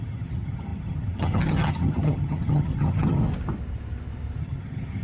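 A steady low rumble, as of a vehicle engine, with two louder noisy bursts, one about a second in and one about three seconds in.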